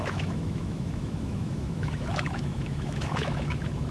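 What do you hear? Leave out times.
Water splashing and dripping in short, irregular bursts as a cast net is hauled through shallow muddy pond water and handled, over a steady low background noise.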